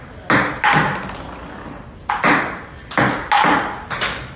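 Table tennis smashes: a ping-pong ball struck hard with a Stiga Performance paddle and bouncing on the table, sharp clacks coming mostly in quick pairs, each with a short ring after it.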